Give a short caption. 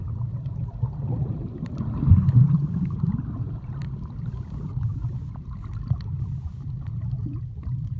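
Underwater sound heard through a camera held below the surface while snorkeling.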